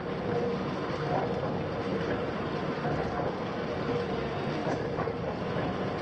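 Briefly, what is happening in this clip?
КБ8340 mechanical crank press running idle on start-up: its belt-driven flywheel and large open drive gears turning with a loud, steady mechanical rumble and a constant hum, dotted with faint clicks.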